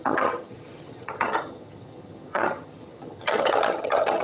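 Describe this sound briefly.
Telescope eyepieces and a reflex finder being taken off the telescope and set down on a tabletop: a series of separate clicks and knocks.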